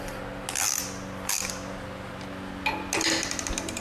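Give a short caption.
Ratchet torque wrench on a clamp-stud nut: a sharp click and two short scraping knocks as it is handled and fitted.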